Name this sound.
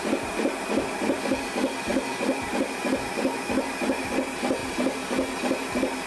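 printing press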